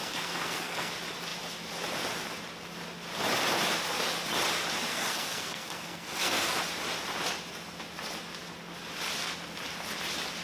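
Pop-up tent canopy fabric rustling and swishing as it is pulled and spread over the steel frame, in uneven swells. The loudest swish comes about three and a half seconds in, and a couple of sharp ticks come near the end.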